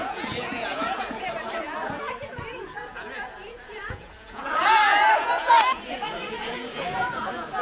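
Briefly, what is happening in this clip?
Many voices of players and onlookers talking and calling out at once.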